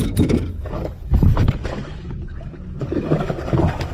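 Knocks and rustling from moving about on a small fishing boat's deck, with a sharp knock near the start and another about one and a half seconds in, over a low steady rumble.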